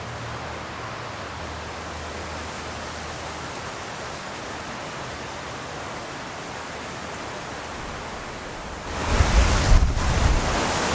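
Steady outdoor hiss of wind. About two-thirds of the way through, a stronger gust rises for a few seconds, rustling the trees and buffeting the microphone, then eases off.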